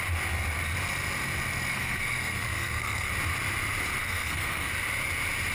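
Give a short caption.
Wind rushing and buffeting over the microphone of a camera on a moving Kawasaki dirt bike, with the bike's engine running underneath.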